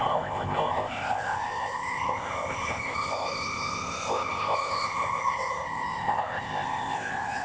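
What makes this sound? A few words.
siren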